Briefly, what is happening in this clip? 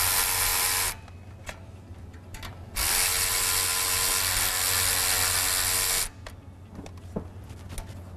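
Cordless electric ratchet spinning an 11 mm deep-well socket, loosening the turbo's downpipe clamp bolt. It runs in three bursts.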